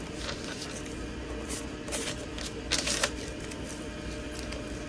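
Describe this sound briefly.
Scattered light clicks and taps of small objects being picked up and set down on a worktable, in a few short clusters, over a low steady hum.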